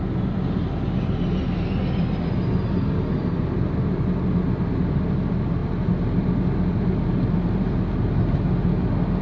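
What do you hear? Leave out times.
Steady in-cabin road noise of a car driving at a constant speed: a low, even rumble of tyres and engine.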